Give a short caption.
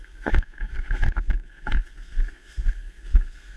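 Footsteps tramping through dry leaf litter on a forest floor, with irregular low thumps and rumble from a body-worn camera jostling with each stride.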